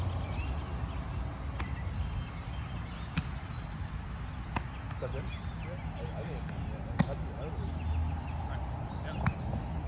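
Open-air ambience between rallies: a steady low rumble with faint, distant voices, broken by four short sharp knocks spread through.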